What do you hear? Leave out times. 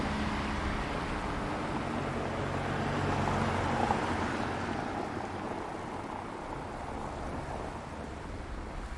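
Street traffic passing close by.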